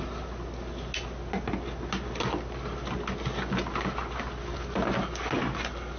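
A cardboard modem box being handled and opened: scattered light clicks and taps from the flaps and packaging, with a quick run of louder knocks about four and a half to five and a half seconds in.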